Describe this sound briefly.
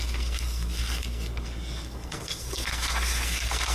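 Sheets of lined notebook paper being handled, flipped and shuffled on a desk.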